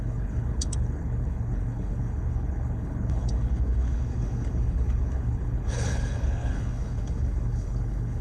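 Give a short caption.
Steady low rumble of a car driving, engine and road noise heard from inside the cabin, with a few brief, fainter higher sounds over it.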